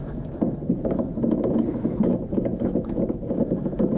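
Robertson screwdriver loosening the screws of a metal ceiling electrical box: a run of small clicks and scraping of the driver tip and screw against the box, over a continuous low rumbling noise.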